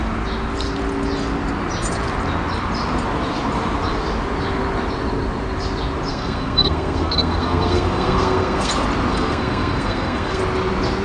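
Steady street ambience of distant traffic hum, with scattered light clicks from the mirrorless camera being handled and its shutter firing. Two short high chirps come about halfway through.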